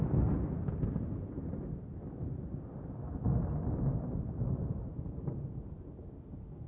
Rue Claude Delaroa, Saint-Étienne, France - St-Etienne - orage d'été
St-Etienne (Loire)
Orage d'été - soir